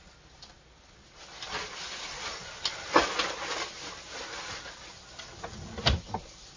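Paper and a plastic bag crinkling and rustling in someone's hands, with a few sharp clicks. A single dull thump comes about five and a half seconds in.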